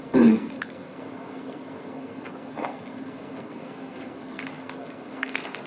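Eating sounds: chewing and mouth sounds of soft cake, with a sip from a glass of water, over a steady low hum. A short loud vocal sound comes about half a second in, and light clicks come near the end.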